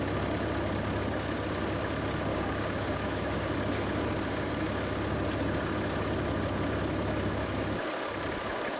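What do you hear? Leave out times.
A vehicle engine idling steadily.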